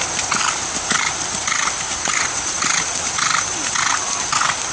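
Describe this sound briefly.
A horse cantering on sand arena footing.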